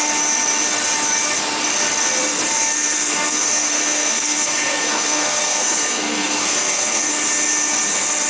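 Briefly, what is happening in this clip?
Marble CNC router spindle carving a relief into a marble slab with a small bit under coolant spray: a steady whine with a gritty cutting hiss, one lower tone cutting in and out as the bit moves through the stone.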